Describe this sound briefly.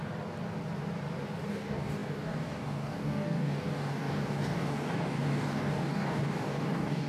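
A fan running steadily: an even rush of air with a low hum.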